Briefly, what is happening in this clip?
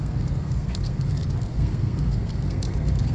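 Several kittens chewing and smacking mouthfuls of wet cat food from a plastic tub, many small quick clicks over a steady low rumble.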